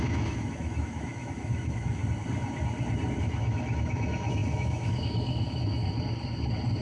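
Gas furnace running with its burners lit: a steady low rumble of flame and fan, with no backfire pop, the burner orifices freshly cleaned. A thin high whine comes in about five seconds in.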